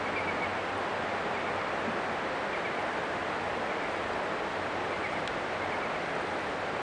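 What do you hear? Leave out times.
Steady rushing outdoor ambience in a forested gorge, with a few faint high bird chirps now and then.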